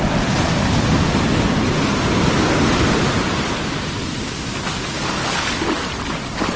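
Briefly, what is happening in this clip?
Atlantic ocean surf breaking and washing up a sandy beach: a steady rush of foaming water that swells and fades as each wave comes in, with three louder surges.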